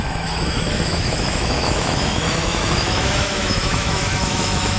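DJI Phantom quadcopter's four brushless motors and propellers running at flight speed as it lifts off, a steady buzz with a constant high-pitched whine.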